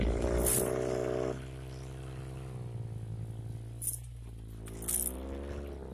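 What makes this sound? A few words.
SUV engine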